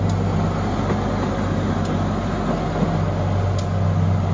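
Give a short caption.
Diesel multiple-unit trains running past on the station tracks.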